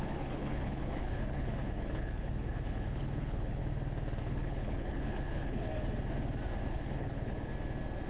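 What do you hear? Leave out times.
Eurocopter AS350 Écureuil helicopter in flight, heard from inside the cabin: a steady, low drone of the rotor and turbine with a faint steady high whine over it.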